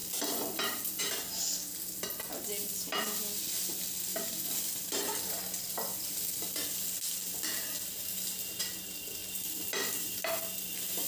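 Egg sizzling as it fries in a frying pan, with a metal spatula scraping and tapping against the pan as the pieces are turned over. A steady sizzle runs under irregular scrapes and clicks, the sharpest a little past four and a half seconds in and around nine and a half seconds in.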